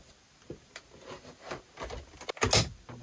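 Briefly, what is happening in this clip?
Cardboard toy box being handled: its cardboard rubs and slides in the hands.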